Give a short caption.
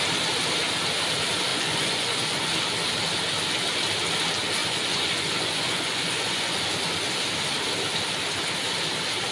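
Heavy tropical downpour: a steady, even hiss of rain falling on trees, leaves and roofs.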